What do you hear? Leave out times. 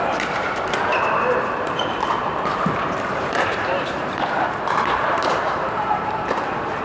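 Pickleball paddles hitting plastic balls, sharp pops at irregular intervals from several courts, over a steady background babble of many players' voices.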